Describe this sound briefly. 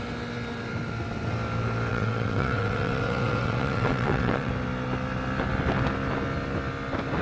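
Yamaha 150cc motorcycle engine running while riding, its pitch rising and falling gently with the throttle, with wind noise over it.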